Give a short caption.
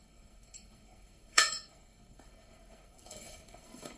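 Stainless steel mixer-grinder jars clinking against each other as they are handled in their carton: a few short ringing clinks.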